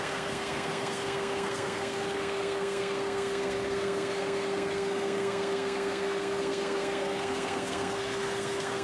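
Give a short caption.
EPS styrofoam recycling pelletizer line running: extruder, strand cooling trough and strand pelletizer cutter make a loud, steady machine noise. A humming tone runs through it and drops out briefly a few times.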